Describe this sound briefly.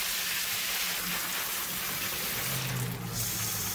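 Water from a garden hose spray nozzle hitting an LM7 5.3-litre cast-iron LS engine block in a steady hiss of spray and splashing.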